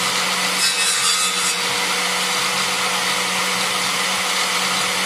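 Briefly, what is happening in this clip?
Corded electric circular saw, mounted under a bench as a table saw, running steadily while a birch log is fed across the blade to trim its side flat.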